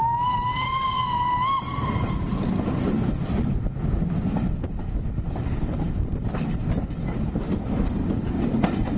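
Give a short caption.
Heritage steam train running, heard from a carriage window: a steady rumble of wheels on the rails with scattered clicks over rail joints.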